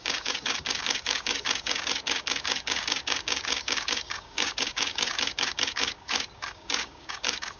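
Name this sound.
camera shutter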